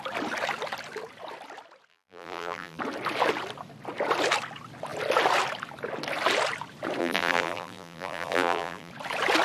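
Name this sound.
water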